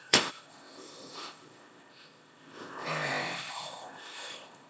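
A man breathing hard and groaning after a heavy set of leg exercises. There is a short sharp noise just after the start, and about three seconds in a long groan that falls in pitch.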